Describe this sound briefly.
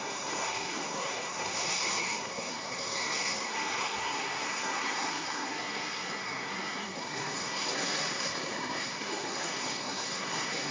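Jet engines of an F/A-18 fighter running on an aircraft carrier's flight deck.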